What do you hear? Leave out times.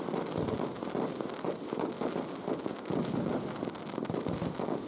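Fireworks show: a dense, continuous barrage of exploding shells and crackling bursts. It starts with a sudden bang after a brief lull.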